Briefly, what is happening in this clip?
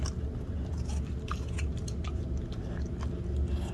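A Samoyed dog biting and chewing chunks of raw apple, irregular crisp crunches throughout, over a steady low hum.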